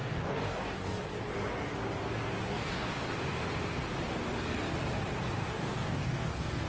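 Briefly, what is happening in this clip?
Steady low rumble and hiss of outdoor street-market ambience, with no single event standing out.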